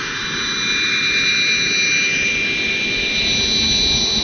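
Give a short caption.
Wren 44i micro gas turbine in a T-Rex 700 radio-controlled helicopter: a steady high turbine whine with rotor noise as the helicopter comes down and lands.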